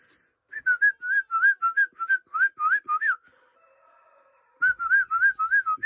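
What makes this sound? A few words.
whistling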